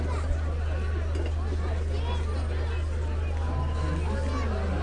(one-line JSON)
{"title": "The May Fayre, The Street, South Stoke, UK - The concert band warming up", "date": "2017-05-01 12:51:00", "description": "This is the sound of the concert band warming up their instruments ahead of performing a variety of very jolly numbers to celebrate the 1st of May.", "latitude": "51.55", "longitude": "-1.14", "altitude": "47", "timezone": "Europe/London"}